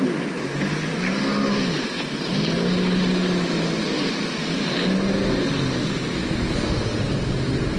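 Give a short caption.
Boat outboard motor running under way, its pitch rising and falling unevenly as the revs change.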